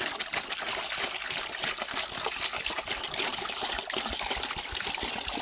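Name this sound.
pouring water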